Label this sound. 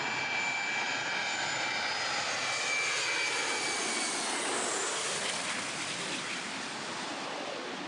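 jet airliner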